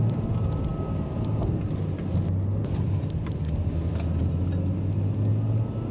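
Porsche's engine and road noise heard inside the cabin while driving at a steady pace: an even low hum, with a faint high whine above it.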